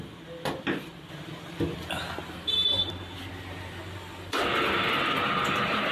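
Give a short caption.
Scattered knocks and scraping from handling and brushing.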